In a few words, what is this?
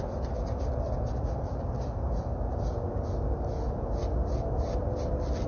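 paintbrush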